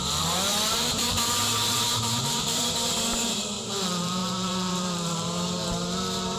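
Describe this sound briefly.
Several dirt-track race car engines running hard, their revs rising and falling as the cars accelerate out of and lift into corners.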